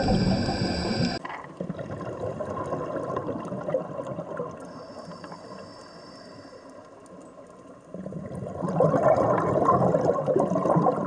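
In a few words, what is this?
scuba bubbles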